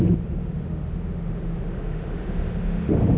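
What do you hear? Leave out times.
Low, uneven background rumble.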